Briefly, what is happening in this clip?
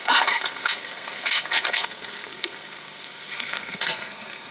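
Food sizzling in a pan, stirred with a utensil, with scattered sharp clinks and scrapes.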